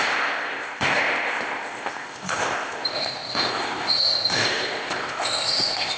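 A foot-tennis ball being kicked and bouncing on a wooden sports-hall floor: a series of sharp smacks, each with a long echoing tail. Short high squeaks of shoes on the floor come in the second half.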